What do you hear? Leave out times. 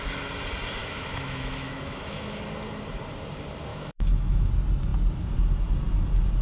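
A steady low motor hum with gusts of wind on the microphone.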